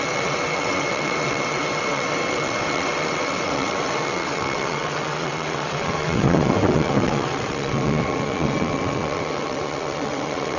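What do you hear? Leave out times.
Enshu Railway 30-series electric train standing with its equipment running, a steady hum made of several fixed tones.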